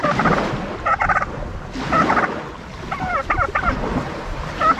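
Tom turkey gobbling several times in quick succession, each gobble a short rapid burst.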